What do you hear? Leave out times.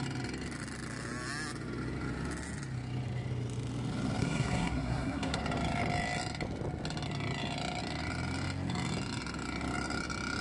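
Dirt bike engines running hard along a trail, revving up and down with the throttle, one of them a Yamaha YZ close ahead.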